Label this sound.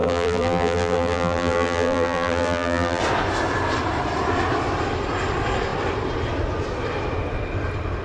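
jet airliner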